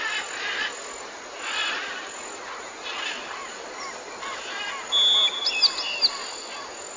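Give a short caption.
Several birds calling together: short up-and-down chirps, buzzy trills and clear whistled notes.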